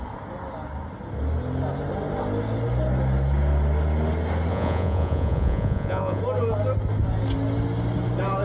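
Engine of a large road vehicle running close by on the street, getting much louder about a second in and staying loud with a deep steady drone.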